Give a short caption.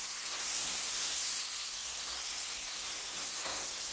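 Compressed-air spray gun hissing steadily as it atomises disinfectant, with a few faint knocks now and then.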